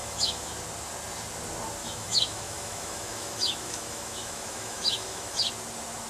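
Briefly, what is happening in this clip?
Honeybees buzzing in a steady low hum from an opened hive.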